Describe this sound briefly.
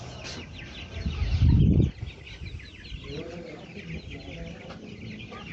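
A flock of chickens clucking and cheeping.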